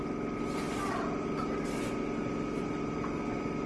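Steady mechanical hum of a running motor or engine, with a thin high whine over it. Two brief rustles of cardboard targets being handled come about one and two seconds in.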